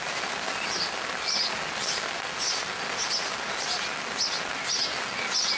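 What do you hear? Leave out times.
Steady hiss of rain on open ground.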